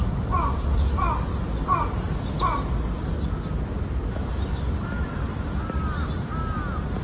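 A bird calling repeatedly outdoors: a run of short falling calls about every 0.7 s that stops about three seconds in, then after a pause a second run of arched, rising-and-falling calls. A low steady rumble runs underneath.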